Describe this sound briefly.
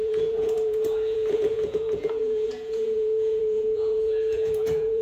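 A steady pure sine test tone played through a Sansui AU-X701 amplifier as it is tested.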